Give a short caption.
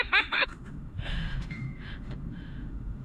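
Steady low road and engine rumble inside a car's cabin at highway speed.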